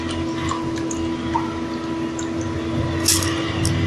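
Soft wet squishes and drips from soaked rice and dal in a steel mixer-grinder jar, over a faint steady hum. A single sharp click comes about three seconds in.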